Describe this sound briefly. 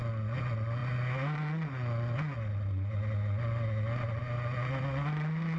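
Yamaha YZ85's two-stroke single-cylinder engine running steadily while being ridden.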